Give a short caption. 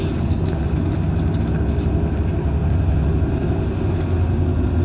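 Route bus running downhill, heard from inside the passenger cabin: a steady low rumble of engine and road noise, with a faint whine that slides in pitch.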